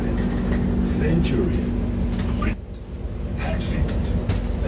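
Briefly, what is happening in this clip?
Steady hum and rumble inside a moving electric passenger train.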